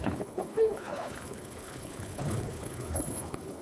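Deck ambience of a fishing boat at sea: a low, steady noise of wind and water, with a few brief knocks and faint voices.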